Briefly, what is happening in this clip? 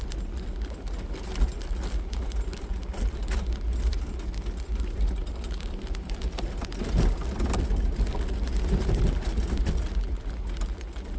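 Jeep Wrangler driving on a gravel road, heard from inside the cab: a steady low engine and drivetrain rumble with tyre noise from the gravel that swells and eases, and scattered small knocks and rattles.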